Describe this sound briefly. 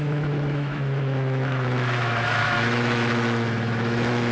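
Small race car's engine running hard, heard from inside its cabin.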